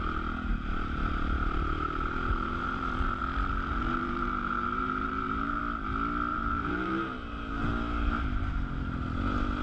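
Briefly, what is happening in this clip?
Yamaha YZ450F's single-cylinder four-stroke engine running under the rider, rising and falling in pitch as the throttle is worked.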